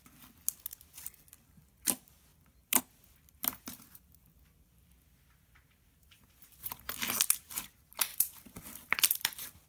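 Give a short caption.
Clicky pink slime being stretched, folded and pressed by hand, giving sticky clicks and pops.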